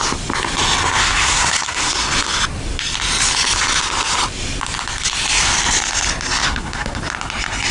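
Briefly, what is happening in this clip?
Long acrylic fingernails scratching and tapping over the cover of an eyeshadow palette, close to the microphone: a continuous run of tiny crackly clicks and scratches.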